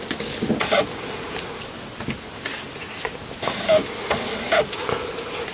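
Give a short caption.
A nylon NATO strap being threaded through a watch case by hand.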